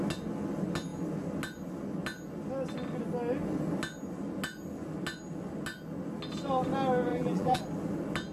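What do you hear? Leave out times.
Hand hammer striking a hot square steel bar on an anvil.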